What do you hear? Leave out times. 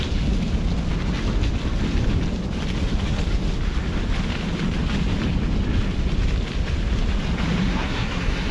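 Steady rumble of wind on the microphone mixed with bicycle tyres rolling and crackling over a trail.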